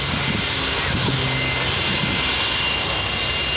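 Fokker 100 jet taxiing, its two rear-mounted Rolls-Royce Tay turbofans running at low taxi power. The sound is a steady rushing hiss with two thin high whining tones held throughout.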